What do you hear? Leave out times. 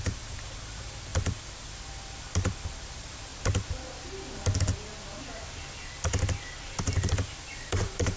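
Computer mouse clicking.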